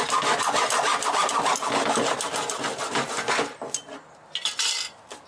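Hacksaw cutting through a plastic knockout nipple on a corrugated plastic sump liner: fast back-and-forth rasping strokes that stop about three and a half seconds in as the nipple comes free, then one short scrape about a second later.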